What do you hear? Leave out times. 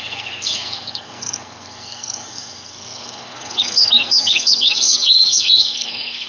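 A bird singing the same phrase over and over.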